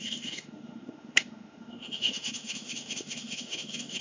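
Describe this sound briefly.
Steel stab-knife blade stroked back and forth on a polishing stone, a fine, steady scraping hiss: the polishing stage of sharpening.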